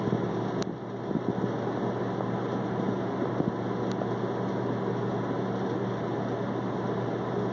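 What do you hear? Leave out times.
Steady machine hum with a faint constant tone running under it. It briefly dips.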